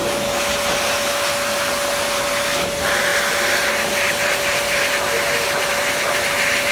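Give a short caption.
Electric pet blower running steadily, blowing air through a cardboard-tube nozzle onto a wet parrot's feathers: an even rush of air with a constant motor whine.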